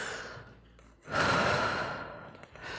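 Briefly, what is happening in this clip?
A woman breathing deeply and audibly through the mouth in a paced breathing exercise, timed to rising onto tiptoes and sinking back.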